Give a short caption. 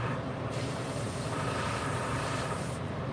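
Airbrush spraying white paint: an airy hiss in two long bursts.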